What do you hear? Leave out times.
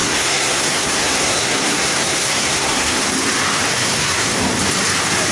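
Steady, dense hiss of popcorn-line machinery running, with no clear rhythm or pitch.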